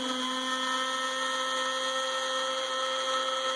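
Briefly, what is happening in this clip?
Router spindle of a MillRight Mega V CNC machine dry-cutting an aluminum plate.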